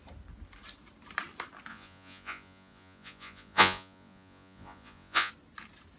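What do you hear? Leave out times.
Packaging handled on a tabletop: sharp knocks as hard plastic items are set down.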